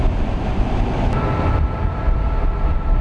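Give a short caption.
Loud, steady low rumble of vessel engines mixed with wind on the microphone.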